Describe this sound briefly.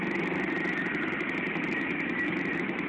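Motorcycle engine running steadily while riding through traffic, with road noise.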